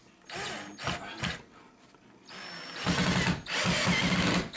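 Cordless drill/driver driving a screw through a door hinge into a stripped jamb hole packed with pencil wood. The screw bites and holds. The motor runs in a couple of short bursts, then almost continuously from about three seconds in, with brief pauses.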